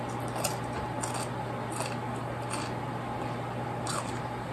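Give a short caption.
Crunchy breakfast cereal being chewed: a series of short, crisp crunches at irregular intervals, over a steady low hum.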